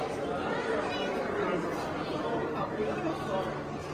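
Background chatter of many people talking at once in a large indoor hall.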